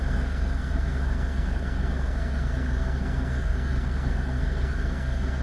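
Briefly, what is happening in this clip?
Pushback tug's engine idling at a steady, low drone.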